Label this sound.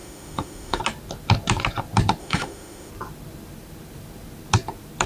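computer keyboard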